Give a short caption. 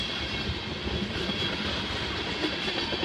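Freight train of tank cars rolling past at close range: steel wheels clacking over rail joints over a steady rumble.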